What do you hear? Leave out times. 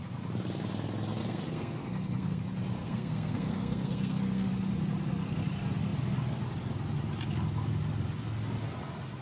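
Motorcycle engine running steadily.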